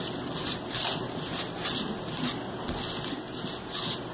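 A hand rolling a thin strand of modelling paste back and forth under the palm on a tabletop: a soft, rhythmic rubbing, about two strokes a second.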